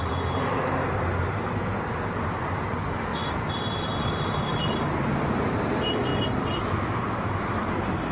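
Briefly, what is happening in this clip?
Steady road traffic noise heard from a moving vehicle in dense traffic: a continuous rumble of engines and tyres, with a few faint short high-pitched beeps.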